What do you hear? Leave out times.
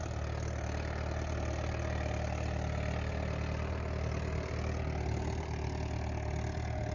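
Farm tractor's diesel engine running steadily while pulling a mouldboard plough through the soil.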